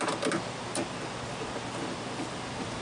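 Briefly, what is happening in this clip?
A few light knocks and clicks from hands working at a bare car door and its removed panel.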